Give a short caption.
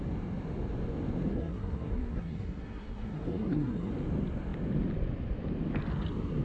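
Steady low rumbling noise of wind buffeting the microphone over water rushing through a dam spillway.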